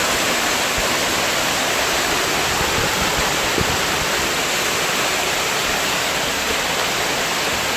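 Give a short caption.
Water pouring over a small stone weir on a brook, a steady rushing.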